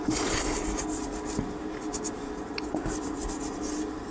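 Writing by hand: scratchy strokes of a pen across the writing surface in two short spells, with a few light clicks and a faint steady hum underneath.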